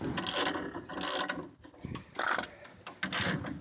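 Ratchet wrench clicking through a series of irregular back-and-forth strokes, about five in four seconds, as it turns the threaded rod of a coil spring compressor to back it off and let the front coil spring seat.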